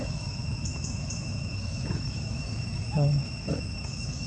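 Steady, high-pitched insect chorus holding at a few fixed pitches over a low background rumble. A few short faint sounds break through, the loudest about three seconds in.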